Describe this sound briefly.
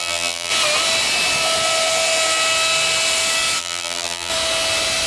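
Pneumatic wet polisher clamped in a GPW-A01 air beveling machine, running while it bevels the edge of a granite slab: a steady air-motor whine over a strong hiss of exhaust air.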